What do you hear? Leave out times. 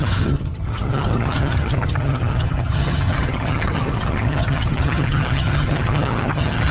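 Mountain bike descending a loose rocky trail: tyres crunching over stones and the bike rattling over the rocks, with a continuous low rumble on the microphone.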